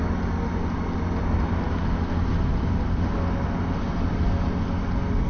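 Honda CB900 Hornet (919) inline-four engine running at a steady cruise while riding, with road and wind noise.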